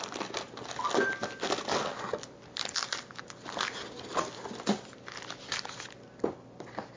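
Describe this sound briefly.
Soft, irregular rustling and crinkling of packaging, with light clicks and scrapes, as parts and a corrugated cardboard insert are handled and lifted out of a cardboard box.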